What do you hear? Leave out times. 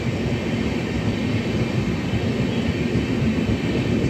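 Express passenger train's coaches rolling steadily past on the track, a continuous rumble with a rapid clatter of wheels over the rails.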